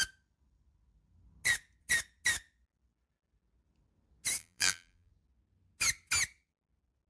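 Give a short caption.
Short, high-pitched squeaks, about sixteen in all, coming in quick twos and threes.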